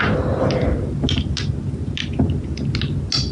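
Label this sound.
clicks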